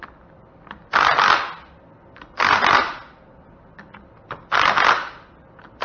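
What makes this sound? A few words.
impact wrench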